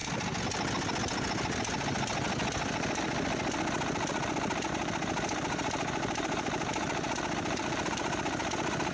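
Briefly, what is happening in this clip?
Rare Kyowa-type medium-speed Japanese stationary farm engine running steadily with an even, rapid beat.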